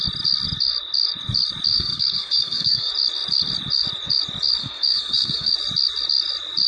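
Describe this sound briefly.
Crickets chirping: a steady high trill with regular, evenly spaced chirps that keep on without a break.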